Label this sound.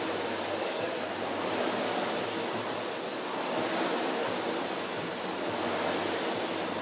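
rowing machine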